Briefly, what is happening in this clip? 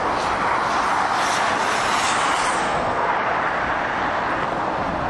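Steady road traffic as lorries and cars pass one after another, their tyre and engine noise swelling and fading with each vehicle.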